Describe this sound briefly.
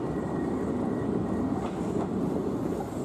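A Keihan Ishiyama-Sakamoto Line two-car electric train runs past on street track: a steady rumble of wheels and motors with a few light clicks over the rail joints.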